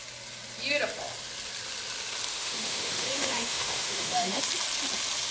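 Chopped red onions sizzling in hot olive oil in an enamelled cast-iron pot while being stirred with a wooden spoon; the sizzle grows steadily louder.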